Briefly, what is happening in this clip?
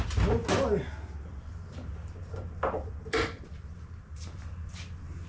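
Sharp metallic knocks and clanks of hand tools and mower parts being handled during reassembly of a push mower.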